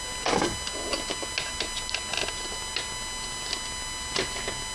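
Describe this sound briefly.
Scattered light clicks and knocks of the plastic housing of a Davis VantageVUE weather sensor suite being handled and turned over on a table.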